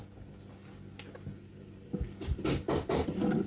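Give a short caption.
Kitchen handling sounds: scattered clinks and knocks of utensils and fried fish pieces against a glass baking dish and the deep fryer.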